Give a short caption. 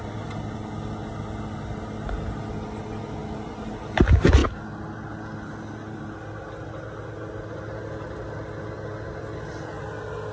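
A steady machine hum.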